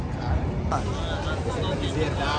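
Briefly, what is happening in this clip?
Outdoor ambience of people talking over a steady low rumble.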